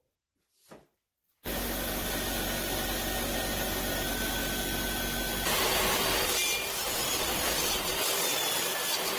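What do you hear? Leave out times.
Jobsite table saw running and ripping a walnut board into narrow strips.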